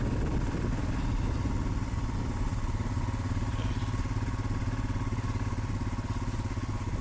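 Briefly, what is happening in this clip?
Motorcycle engine running steadily while riding along, heard from the rider's own bike with wind on the microphone.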